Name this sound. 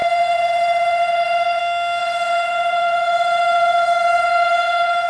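fire siren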